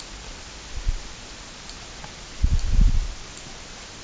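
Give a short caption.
Computer mouse buttons clicking: faint single clicks at irregular intervals. There are a few low thumps.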